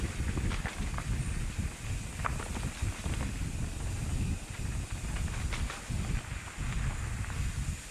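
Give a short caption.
Mountain bike riding down a dirt forest trail: wind rumbling on the handlebar camera's microphone, with the bike rattling and knocking over bumps and roots.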